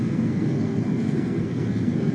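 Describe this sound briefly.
Steady cabin noise inside a Boeing 747 airliner descending to land: a low, even rush of engines and airflow heard through the fuselage.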